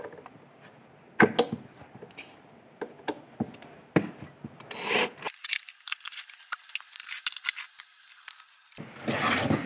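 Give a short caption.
Wooden speaker cabinet being worked on as its rear bolts are taken out: scattered clicks and knocks.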